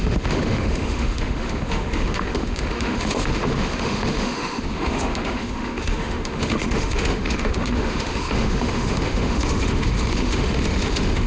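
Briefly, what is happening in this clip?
Mountain bike riding fast down a rough dirt trail: steady wind rush on the microphone, tyres rolling over dirt and a constant clatter of knocks and rattles from the bike over the bumps.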